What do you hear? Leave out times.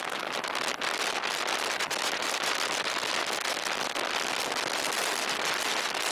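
Wind buffeting the microphone of a camera moving at riding speed: a steady rough hiss full of fine crackles.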